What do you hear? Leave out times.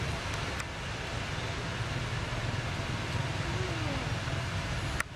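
Steady outdoor background noise.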